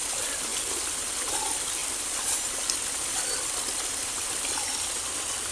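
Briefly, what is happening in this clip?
Small, clear stream flowing over stones: a steady trickling rush of water.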